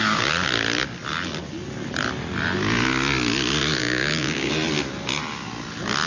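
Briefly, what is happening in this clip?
Motocross dirt bike engines revving hard, their pitch rising and falling over and over as the riders work the throttle through the track, with more than one bike heard at once.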